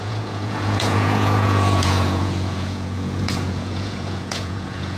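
A steady low mechanical hum that swells about a second in, with four sharp snaps spread through it.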